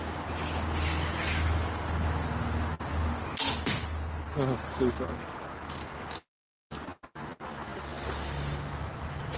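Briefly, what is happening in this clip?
A compound bow shot.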